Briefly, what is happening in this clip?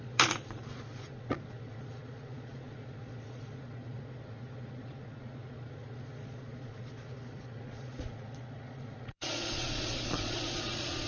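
Small wooden pieces and a felt marker handled on a plywood board.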